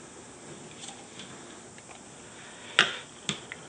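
Clear plastic ruler set down on the taped drawing paper over the plexiglass: a sharp tap about three seconds in and a lighter one half a second later.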